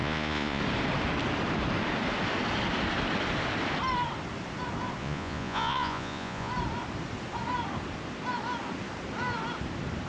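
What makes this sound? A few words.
wind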